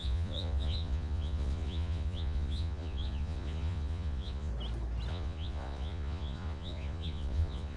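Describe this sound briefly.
Newly hatched ducklings peeping over and over in short, high chirps as they feed and drink.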